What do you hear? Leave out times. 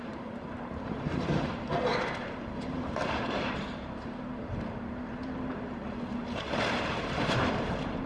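Diesel engine of a wheel loader running steadily, with several bursts of breaking, clattering and scraping debris as its grapple tears at a concrete building.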